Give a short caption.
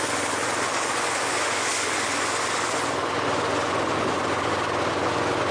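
Pickup truck engines running steadily at low speed while driving through floodwater, over a continuous rush and churn of water.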